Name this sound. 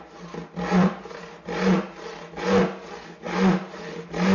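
hand saw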